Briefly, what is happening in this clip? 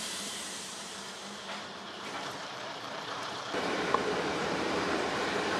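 Diesel engine of a vintage Japanese diesel railcar (KiHa 222 / KiHa 2005) idling steadily while standing.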